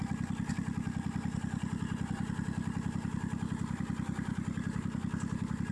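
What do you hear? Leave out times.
Honda Shadow 1100 V-twin engine idling through Cobra drag pipes: a steady, loud, even pulsing exhaust note.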